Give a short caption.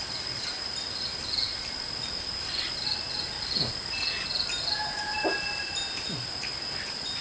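Steady high-pitched insect trill, typical of crickets, with short clear ringing notes at several pitches scattered through it and a few soft knocks.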